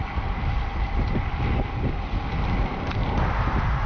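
Wind buffeting the microphone of a camera carried on a moving road bike: a loud, uneven rumble with a steady rushing haze over it.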